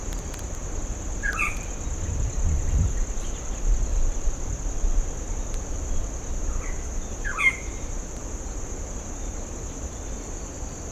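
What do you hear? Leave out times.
Forest ambience.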